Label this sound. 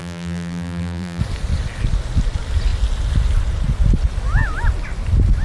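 wind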